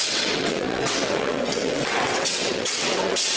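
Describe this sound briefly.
Steel longswords striking each other and plate armour in a full-contact bout: a string of about seven sharp metallic hits, irregularly spaced, some coming in quick pairs.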